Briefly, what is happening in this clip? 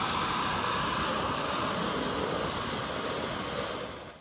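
A fixed-wing aircraft's engine noise as it flies past, a loud rushing hiss that swells and eases.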